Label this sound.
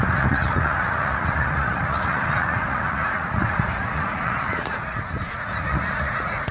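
snow goose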